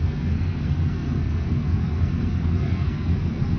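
Steady low rumble of kitchen background noise, even in level with no distinct events.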